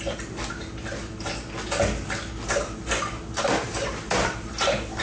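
Irregular light clicks and taps of a metal fork against a plastic food container while eating, a few of them from about one and a half seconds in.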